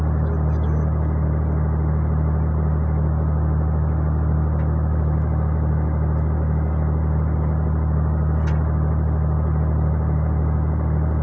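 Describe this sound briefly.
Steady low drone of a ship's engines and machinery: an unchanging deep hum that neither rises nor falls.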